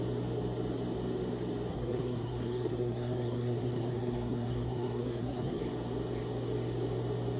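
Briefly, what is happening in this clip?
Steady low electric motor hum with a whir, unchanging throughout.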